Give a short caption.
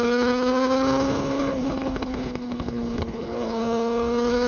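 Motorcycle engine running under way, its pitch rising and falling as the throttle opens and closes through bends.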